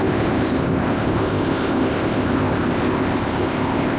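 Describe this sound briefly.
Electric train running, first heard from inside the front cab as a steady low rumble of wheels and motors.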